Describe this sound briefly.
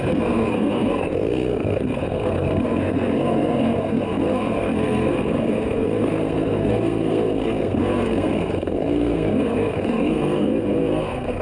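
Dirt bike engine running under the rider, revving up and down over rough off-road ground.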